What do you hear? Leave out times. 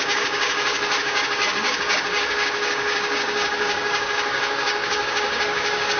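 Electric motor and gearbox of a mast-mounted rotary auger drill running steadily under load as the spiral auger bores into the ground, a steady whine with a fast, even pulse.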